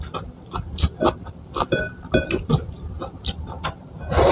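Close-miked chewing: irregular wet mouth clicks and lip smacks, with a short louder noisy burst near the end.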